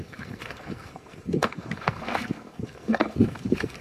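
Hands splashing and sloshing through shallow muddy water while groping for fish, in irregular bursts, loudest near the end.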